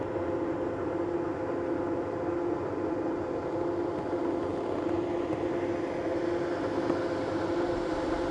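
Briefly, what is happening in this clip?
A steady mechanical hum with two constant, slightly whining tones over a faint even hiss, unchanging throughout.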